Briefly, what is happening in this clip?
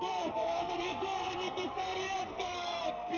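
Football goal celebration: voices holding a long, wavering, drawn-out shout over crowd noise.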